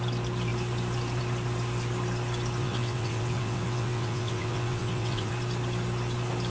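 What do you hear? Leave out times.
Aquarium water trickling and splashing steadily, as from a running filter outflow, over a constant low hum.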